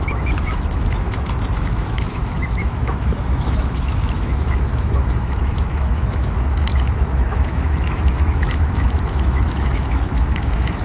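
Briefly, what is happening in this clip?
Mute swans and grey cygnets feeding on floating dandelion leaves, their bills dabbling at the water with small splashes, over a steady low rumble.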